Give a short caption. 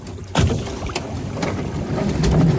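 Drift boat being pushed off its trailer.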